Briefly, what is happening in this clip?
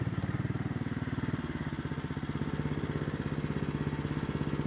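Small go-kart engine running as the kart drives over dry leaves, its pitch rising and falling with the throttle, together with a small dirt bike engine.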